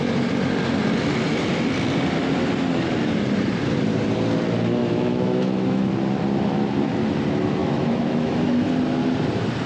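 Street traffic: motor vehicle engines running close by, with a steady low hum over a general road noise.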